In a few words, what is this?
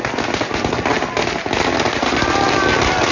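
firecrackers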